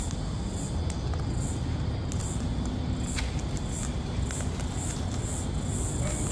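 Sulphur-crested cockatoos feeding, their beaks giving scattered short, sharp clicks and taps against the seed tray and the plastic bucket. Behind them is a steady low outdoor rumble and a faint, high, pulsing buzz.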